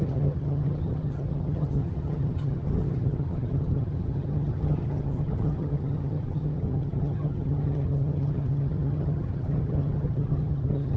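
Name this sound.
suspension railway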